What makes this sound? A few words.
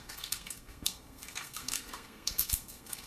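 plastic packaging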